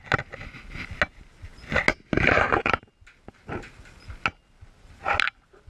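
Boots stepping up over a door threshold and across an enclosed porch: about six irregular sharp knocks and scuffs, with clothing brushing against a body-worn camera.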